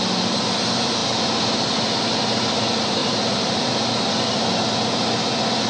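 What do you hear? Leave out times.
Cirrus SR22's six-cylinder piston engine and propeller droning steadily as heard inside the cabin.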